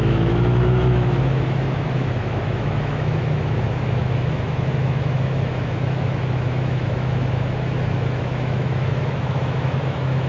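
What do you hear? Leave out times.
Can-Am Maverick X3 X RS side-by-side's turbocharged three-cylinder engine idling as a steady low drone, over the rush of a flooded creek.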